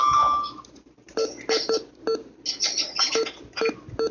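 RadioShack 12-996 weather radio giving short key-press beeps, about a dozen in quick, uneven succession as its buttons are pressed repeatedly, each with a small button click.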